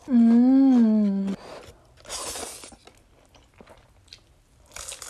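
A woman eating: a long hummed "mmm" about half a second in, then small crunching and chewing clicks from crispy fried chicken, with two short slurps of spicy noodles, one about halfway through and one near the end.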